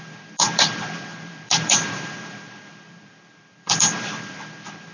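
Sharp clicks at a computer as text is selected and copied, in three close pairs, the last after a longer pause, over a faint steady hum.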